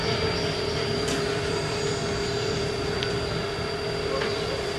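A steady background hum carrying two steady tones, one low and one high, with a few faint light clicks from small hand-tool work.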